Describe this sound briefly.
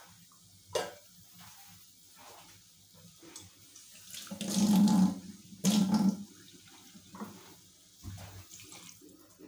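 Steel ladle scraping and knocking in an aluminium pressure cooker as a vegetable sabzi is stirred, with irregular clinks of steel spoons and bowls on the stovetop.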